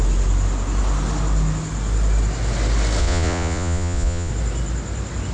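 A low rumble with a faint, steady, high-pitched whine above it; no clear bird calls stand out.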